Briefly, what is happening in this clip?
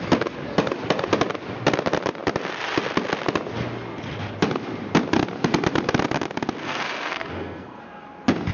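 Aerial fireworks display: a dense, rapid barrage of cracks and bangs from bursting shells, with hissing crackle between them.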